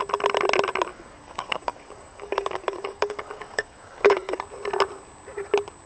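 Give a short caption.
Close handling noise: gloved hands and gear rubbing and scraping right at the microphone.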